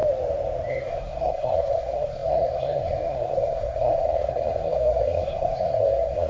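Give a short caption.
Riverside outdoor ambience.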